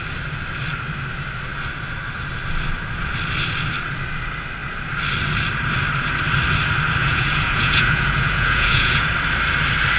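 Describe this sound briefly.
Steady rush of wind and road noise on the microphone of a camera riding along a road, with no clear engine note.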